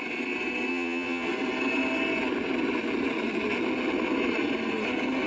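MV Agusta racing motorcycle engine running hard on track, heard through a TV's small speakers. The note is steady, drifting slowly up and down in pitch, and has no deep bass.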